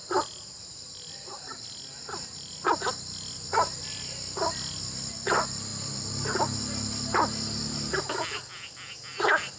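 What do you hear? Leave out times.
Frogs croaking in a flooded field.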